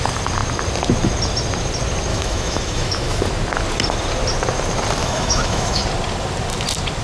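Soft, careful footsteps and light ticks and snaps on grass and dry ground during a slow stalk, with faint high insect trilling and a few short chirps behind them.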